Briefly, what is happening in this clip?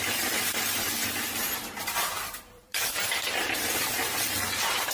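Coins and plastic poker chips clinking and clattering in a coin pusher machine, a dense, continuous rattle.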